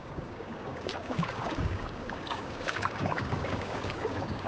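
River current rippling and splashing around a kayak's bow, with scattered small splashes and drips.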